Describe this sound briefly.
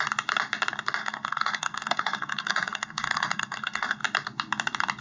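Continuous fast typing on a Cyberboard R2 mechanical keyboard with lubed JWICK Aloe 67 g tactile switches, an aluminium plate and GMK Laser ABS keycaps: a dense stream of key clacks.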